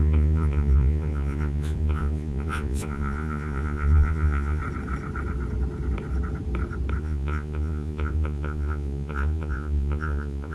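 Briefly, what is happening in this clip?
Apple Pencil tip scratching and tapping on an iPad's glass screen during handwriting: a run of short strokes and small taps over a low steady hum.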